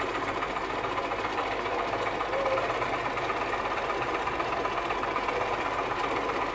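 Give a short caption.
Sewing machine running steadily without stopping, an even mechanical rattle of stitching.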